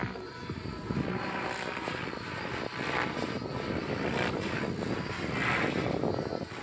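Radio-controlled model helicopter flying aerobatics. Its rotor and motor run with a swishing sound that swells and fades several times as it manoeuvres.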